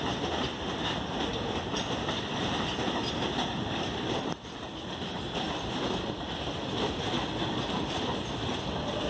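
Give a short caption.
A long freight train of covered wagons rolling past on the rails, a steady, even noise of wheels on track.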